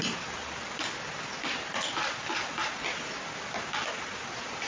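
Metal spoon clicking and scraping against a plastic bowl while a steamed momo is cut up, a scatter of faint, irregular clicks. A short low sound right at the start is the loudest moment.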